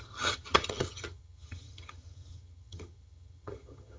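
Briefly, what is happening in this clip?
Clicks and knocks of small stamping supplies being handled on a craft mat: the ink pad set back down and a plastic jar of embossing powder picked up.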